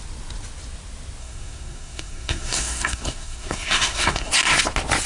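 Pages of a paperback picture book being handled and turned: paper rustling with a few soft clicks, loudest about four and a half seconds in.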